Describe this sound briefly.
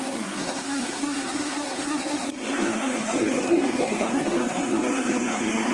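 Diesel truck engines labouring up a steep wet hairpin bend.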